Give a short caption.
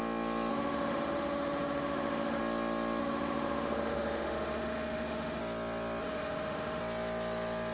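Air-powered bodywork tool running: a steady air hiss over a constant machine hum, with the air cutting off briefly a few times.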